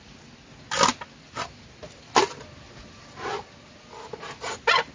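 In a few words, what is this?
knocks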